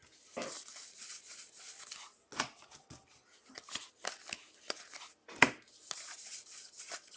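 Bowman baseball trading cards being thumbed through by hand, the card stock sliding and snapping in scattered light clicks and rustles, with one sharper snap about two-thirds of the way through.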